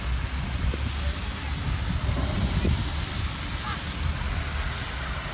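Steady hiss of a pond fountain's water jet spraying and falling back, with a low rumble underneath.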